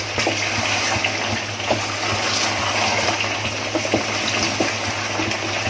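Mutton curry simmering in a metal pot with a steady bubbling hiss as a wooden spoon stirs chopped coriander and mint through it, with a few light knocks of the spoon against the pot.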